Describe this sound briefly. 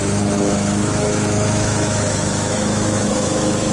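Engine of a small track-mounted drilling rig running steadily at constant speed, with a continuous hiss over it.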